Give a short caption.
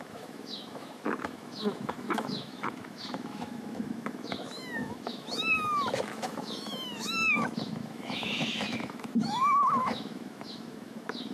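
Kittens mewing.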